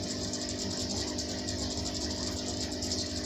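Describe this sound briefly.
Steady hum of aquarium pumps, the submersible filter and air bubbler running, with a continuous high-pitched hiss over it.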